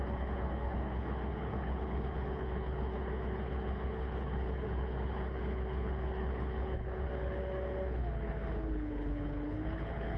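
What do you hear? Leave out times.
Caterpillar 299D XHP compact track loader's diesel engine running loud and steady at high speed.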